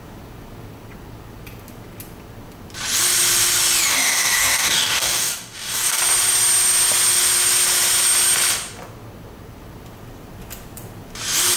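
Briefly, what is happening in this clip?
Cordless brushless electric rivet tool setting 6.4 mm blind rivets, three cycles. Each time the motor whirs with its pitch dropping as it pulls under load, stops briefly.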